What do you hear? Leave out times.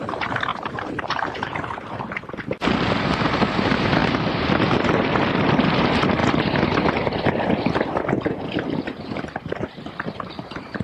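Motorcycle riding on the road: engine and wind rush on the microphone.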